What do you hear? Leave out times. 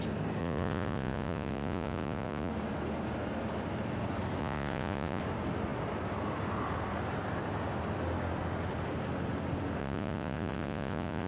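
Steady road traffic: the low running of a diesel tanker truck's engine as it rolls past, with tyre noise on asphalt and motor scooters going by.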